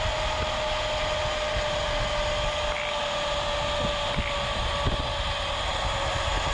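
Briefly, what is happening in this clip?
Zipline trolley running down its steel cable at high speed, with wind rushing over the microphone.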